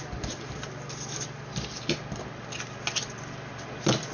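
Trading cards and packs being handled on a table: light card rustles and crackles, with a few sharp knocks, the loudest about four seconds in, over a steady low hum.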